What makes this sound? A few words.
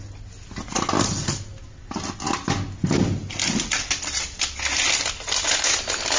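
plastic bag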